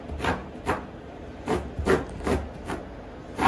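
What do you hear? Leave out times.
Rasping scrapes of an Akita dog working at a woven rug.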